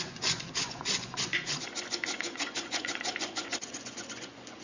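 Raw potato being grated on a hand grater with a metal blade: quick rasping strokes, about four to five a second, that stop shortly before the end.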